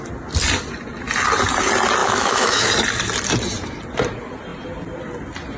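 Plastic film on a new top-loading washing machine crinkling and scraping as the machine is handled and its lid is lifted: a thump about half a second in, about two seconds of rustling, then a sharp click a little after four seconds.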